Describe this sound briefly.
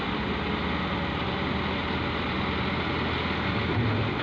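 Diesel engines of a Hitachi wheeled excavator and a tractor running steadily as the excavator loads soil into the tractor's trolley.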